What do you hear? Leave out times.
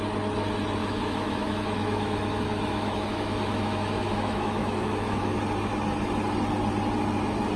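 Sysform 50B perfect binding machine running with a steady electric motor hum.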